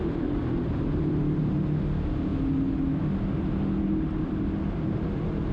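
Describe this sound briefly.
Suzuki GSX-S125's single-cylinder engine running under way.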